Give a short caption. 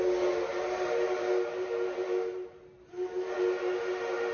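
Steam locomotive DT668 sounding its steam whistle as it pulls away: two long blasts of a steady multi-note chord.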